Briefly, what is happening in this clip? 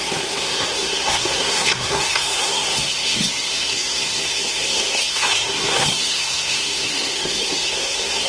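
Water running steadily from a kitchen tap as the glass spice jars are washed, with occasional clinks and knocks.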